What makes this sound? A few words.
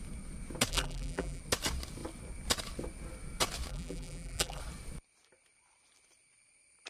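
digging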